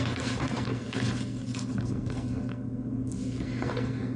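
Paper rustling and crinkling as a paper envelope is opened and a folded question sheet is pulled out and unfolded, busiest in the first two seconds.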